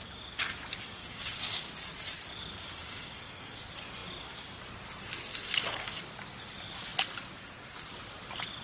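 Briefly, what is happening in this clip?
Insects calling outdoors.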